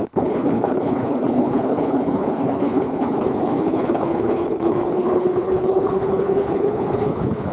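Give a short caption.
Electric subway train running along an underground station platform, a loud steady rumble of wheels and running gear, echoing in the station.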